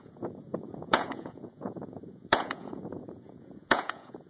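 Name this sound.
pistol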